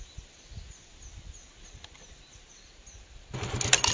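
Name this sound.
vehicle engine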